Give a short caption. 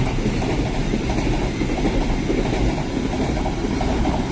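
A container freight train runs through at speed.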